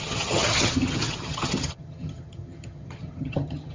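Clear plastic wrap crinkling as it is pulled off a plant pot, for about two seconds, then a few faint taps and rustles.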